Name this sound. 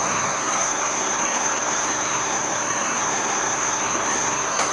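insect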